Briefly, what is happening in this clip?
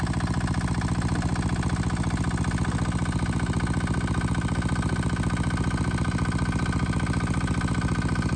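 Small engine running steadily at a constant speed, the engine-driven water pump that drains the fishpond.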